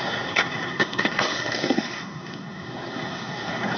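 Skateboard wheels rolling over the concrete of a pool bowl, with a quick run of sharp clacks from the board during backside kickturns on the wall, about half a second in; the rolling grows louder near the end.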